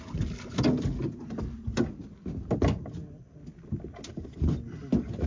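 Irregular knocks, clunks and rattles of bowfishing gear, a bow and its reel, being handled against the boat after a fish has been shot.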